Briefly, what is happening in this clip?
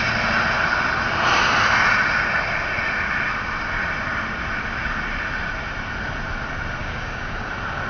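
Cars passing one after another on an interstate highway, each a rising and falling whoosh of road noise, seven passes in all, over a steady low rumble.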